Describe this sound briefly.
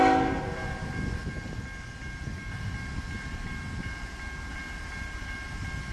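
Multi-note air horn of a Union Pacific GE ES44AC diesel locomotive leading a freight train, sounding for a grade crossing as it approaches.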